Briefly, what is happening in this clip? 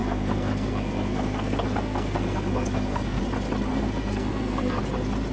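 Heavy diesel earthmoving engine, likely the bulldozer, running steadily throughout.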